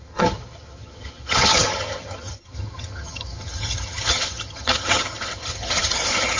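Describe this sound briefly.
A small tree trunk being chopped with a blade.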